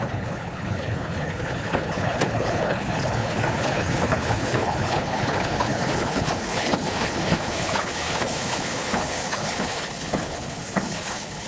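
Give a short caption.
Steam locomotive working hard as it gets under way.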